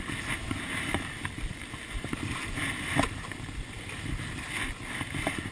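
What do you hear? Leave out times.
Stand-up paddleboard paddle strokes through the water, with splashing and water lapping around the board.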